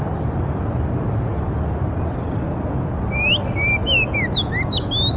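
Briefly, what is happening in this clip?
Oriental magpie-robin singing.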